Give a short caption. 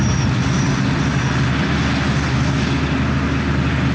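Small Komatsu crawler bulldozer's diesel engine running steadily under load as it pushes dirt.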